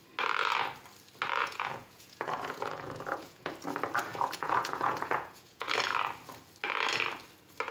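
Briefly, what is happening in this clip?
Wooden spoon stirring a thick batter in a glass bowl.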